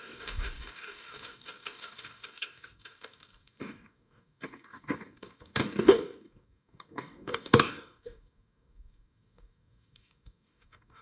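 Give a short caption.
Hands handling small plastic containers of slime toppings.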